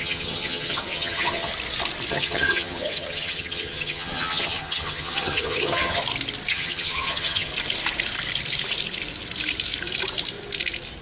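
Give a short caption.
A stream of water splashing over a small metal anvil held in gloved hands, rinsing off a chemical rust-removal bath.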